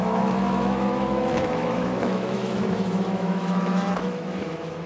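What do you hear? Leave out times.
Cadillac V-Series.R LMDh prototype's 5.5-litre V8 race engine, heard trackside. It accelerates hard through the gears, the pitch climbing with each gear and dropping at each upshift, with stepped downshifts on braking.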